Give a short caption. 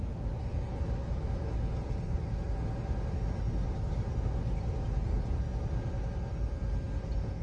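Low, steady rumble of a semi truck driving slowly on a snow-packed street, heard from inside the cab: engine and tyre noise together.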